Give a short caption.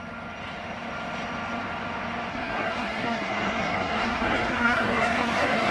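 Union Pacific freight train passing close by, starting abruptly. First its diesel locomotives run with a steady engine drone.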